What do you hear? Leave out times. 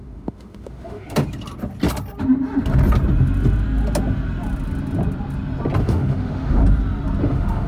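A few knocks.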